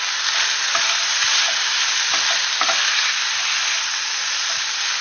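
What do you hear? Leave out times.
Vegetables sizzling as they stir-fry in a frying pan, turned with a spatula that gives a few light taps against the pan.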